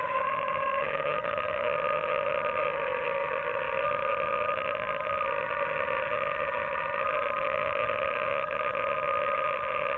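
DJI FPV drone's motors and propellers whining steadily as it flies, several tones together that shift slightly in pitch, with a small step about a second in as the motor speed changes.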